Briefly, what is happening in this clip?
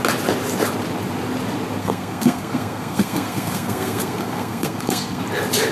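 Irregular light taps and knocks, a dozen or so, from a collie playing with a rubber balloon and bouncing it off her nose.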